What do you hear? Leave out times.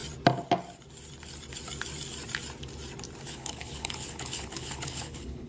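Wire whisk beating milk into a runny egg-yolk, mustard and flour batter in a plastic bowl: a steady, fast clatter and slosh of the wires against the bowl.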